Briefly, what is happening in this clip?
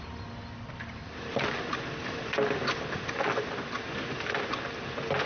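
Tracked excavator working a screening bucket full of soil and rubble.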